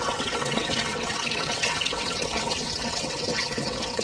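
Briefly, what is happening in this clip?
Jet of water from an aquaponics pump return splashing steadily into a barrel fish tank.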